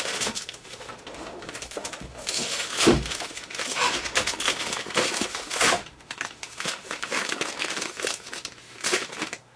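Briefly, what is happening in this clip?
Plastic packaging bags and foam inserts crinkling and rustling as they are handled and pulled out of the packed unit, in irregular spells with several short pauses.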